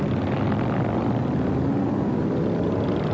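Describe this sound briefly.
A large pack of motorcycles riding past together, many engines running at once in a steady din, with engine notes rising and falling as individual bikes go by.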